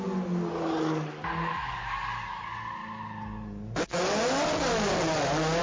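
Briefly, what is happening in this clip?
Cars driven hard on a track, engines revving up and falling away with tyres squealing and skidding.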